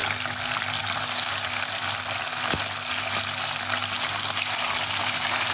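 Raw sliced chicken sizzling in hot oil in a frying pan with chopped ginger and garlic, a steady frying hiss just after the meat goes in. A single click about two and a half seconds in.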